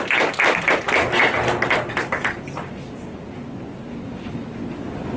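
A small audience applauding, a dense patter of hand claps that dies away about two and a half seconds in.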